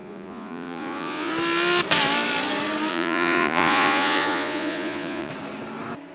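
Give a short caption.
Lamborghini Huracán Super Trofeo race car's naturally aspirated V10 accelerating hard.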